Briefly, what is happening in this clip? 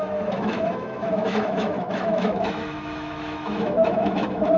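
A sliding paper trimmer scraping through a printed sticker sheet.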